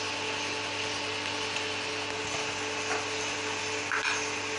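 Steady faint hum and hiss of kitchen background, with one short clatter about four seconds in as a container is picked up from the counter.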